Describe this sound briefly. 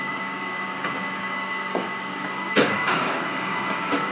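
Baumkuchen oven machinery running: a steady mechanical whir with a constant high whine, broken by scattered sharp metal clanks and knocks.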